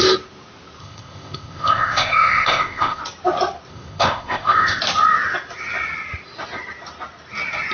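Irregular clicking and scraping of plastic as hands and a screwdriver work at a wall-mounted circuit-breaker distribution board, with a sharp knock at the very start.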